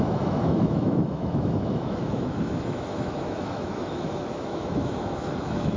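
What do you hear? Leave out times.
Twin-engine jet airliners (Boeing 737 and Airbus A319) on the runway, their engines making a steady, dense noise with a faint steady tone in it.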